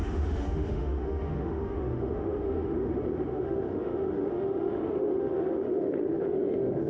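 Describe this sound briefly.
A steady low rumble.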